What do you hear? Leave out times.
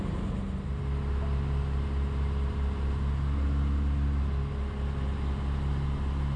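An engine running steadily.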